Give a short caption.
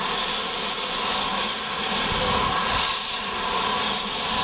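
Steam locomotive safety valves blowing off: a loud, steady hiss of escaping steam.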